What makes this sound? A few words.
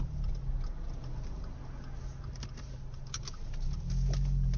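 vehicle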